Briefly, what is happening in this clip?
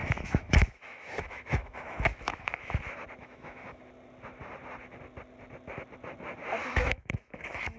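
Muffled, indistinct voices mixed with loud knocks, rubbing and clicks from a phone being handled close to its microphone.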